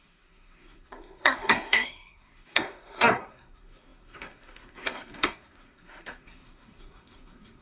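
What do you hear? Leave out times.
Ceramic bowls and plates clinking and knocking together as they are lifted out of a pull-out dish-rack drawer and set on the counter, with utensils and chopsticks rattling. It is a series of separate clinks, some ringing briefly.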